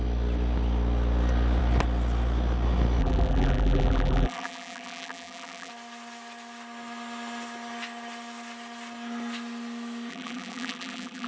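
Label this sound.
spray gun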